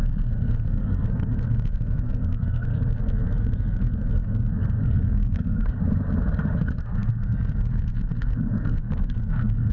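Steady low rumble of wheels rolling over a dirt track, with wind buffeting a handlebar-mounted camera and a scatter of small clicks and rattles from gravel and the rig.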